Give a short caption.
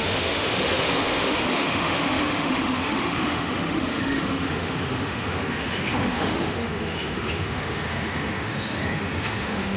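A long freight train of tank wagons rolls past on the rails with a steady rolling noise.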